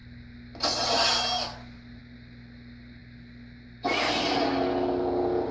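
Sound board of a Vader's Vault lightsaber playing its sound font: a short burst of effect sound about half a second in, then the blade igniting a little after three and a half seconds in with a sudden rush that settles into a steady electric hum.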